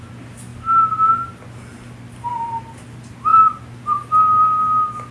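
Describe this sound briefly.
A person whistling a meandering tune by mouth: short single notes, some sliding up into the next, in phrases with brief pauses between them.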